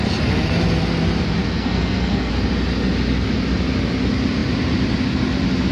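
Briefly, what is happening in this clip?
Cabin noise of a moving Toyota Avanza: a steady low rumble of engine and road.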